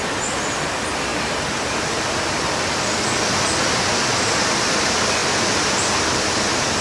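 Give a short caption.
Steady, even rushing noise of outdoor ambience on an old camcorder recording, with faint short high chirps scattered through it, like distant small birds.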